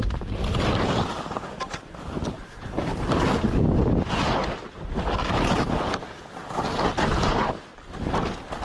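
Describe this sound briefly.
Skis hissing through fresh powder snow, with wind rushing over the microphone.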